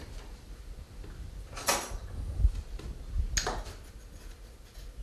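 A metal spoon scooping granular rapadura sugar out of a glass jar, with two short scraping clinks about two seconds apart.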